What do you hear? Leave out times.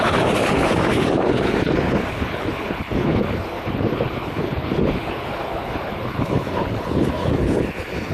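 Boeing 737 jet airliner landing.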